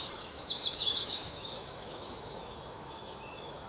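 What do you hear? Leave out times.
Small birds singing.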